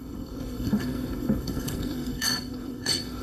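Metal spoon clinking against a cereal bowl as it dips in for more cereal: a few sharp clinks, the two loudest about two-thirds of a second apart a little past halfway, and a lighter one near the end.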